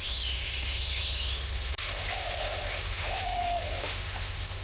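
Birds chirping, then water poured from a metal pot into a wok, splashing for about two seconds.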